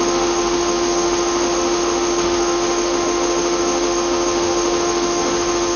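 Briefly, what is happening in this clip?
Richpeace multihead computerized leather sewing machine running.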